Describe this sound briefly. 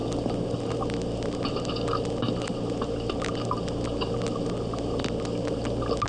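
Bottlenose dolphin underwater noises played back at half speed.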